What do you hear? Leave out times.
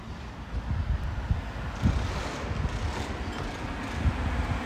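Outdoor street ambience.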